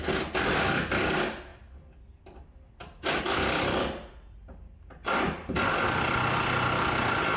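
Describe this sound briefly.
Hand-held pneumatic air tool on an air hose, run in three bursts.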